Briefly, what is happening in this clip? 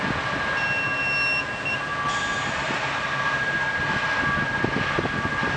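Rail crane running steadily during a lift, with scattered metallic clanks and short high squeals coming and going.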